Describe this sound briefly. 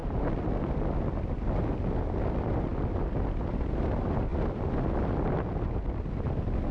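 Airflow of paragliding flight buffeting a camera microphone: a steady, loud rush of wind noise with a deep rumble.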